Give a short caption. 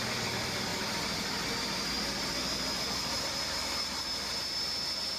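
2008 Cummins ISB 6.7L inline-six turbo diesel idling steadily with an even low rumble.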